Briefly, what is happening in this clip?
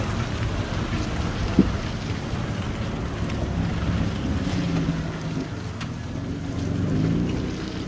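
Off-road SUV's engine running at low speed as it crawls along a rutted mud track.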